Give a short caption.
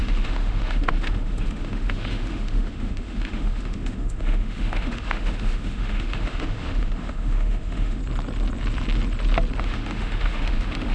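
Mountain bike rolling over a dirt and gravel track, with frequent short crackles and clicks from the tyres and the rattling bike over a heavy rumble of wind on the microphone.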